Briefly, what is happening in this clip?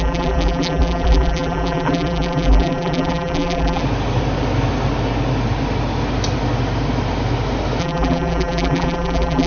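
Egg rolls shallow-frying in oil in a nonstick pan: a steady sizzle over a low hum, with a few faint clicks from tongs and a spatula.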